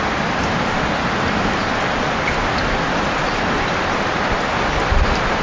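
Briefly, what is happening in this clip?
Steady rain falling: an even hiss.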